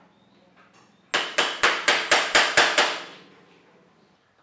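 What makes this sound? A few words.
hammer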